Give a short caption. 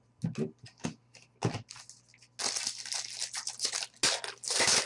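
Foil trading-card pack wrappers being torn open and crinkled: short scattered rustles.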